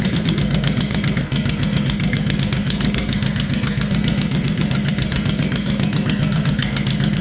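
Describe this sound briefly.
Honda Shadow Sabre V-twin with Vance & Hines Longshots exhaust firing up at once and settling into a steady idle.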